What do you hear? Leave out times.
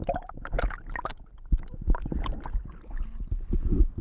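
Water sloshing and splashing around a GoPro's waterproof housing as it bobs at the surface and dips under.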